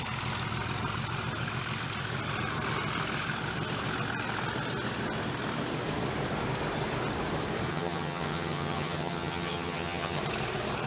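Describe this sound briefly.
Class 37 diesel locomotive's English Electric V12 engine running.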